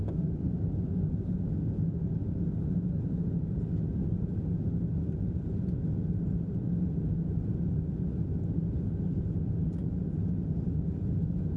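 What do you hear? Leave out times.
Cabin noise of a Boeing 747-200 climbing out after takeoff: a steady low rumble of the jet engines and rushing air, heard from a seat beside the wing.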